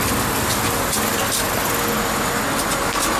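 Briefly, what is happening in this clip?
Steady road traffic noise of cars passing on a city street.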